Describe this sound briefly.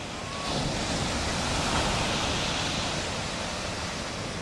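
Surf breaking on the shore with wind on the microphone.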